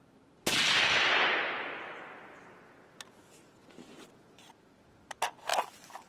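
A single shot from a suppressed .300 Blackout AR-style rifle firing a supersonic load, about half a second in, its report echoing and dying away over about two seconds. A few light clicks and clinks follow about four and a half to five and a half seconds in.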